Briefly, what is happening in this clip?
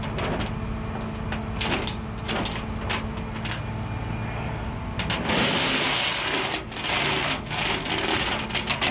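Steel tow chain clinking and rattling against a diamond-plate steel truck deck as it is handled and pulled snug.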